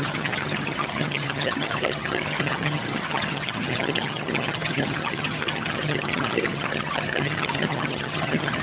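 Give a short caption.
Steady sound of running water from a stream, an even rushing with fine trickling and no letup.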